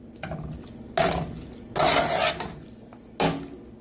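A utensil stirring spaghetti coated in cheese sauce in a nonstick saucepan, knocking and scraping against the pan. There are about five sharp knocks, each trailing into a short scrape, at uneven intervals.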